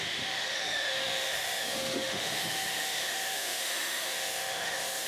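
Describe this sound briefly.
Pressure washer running steadily, its motor humming under the hiss of water and foam spraying from the foam cannon.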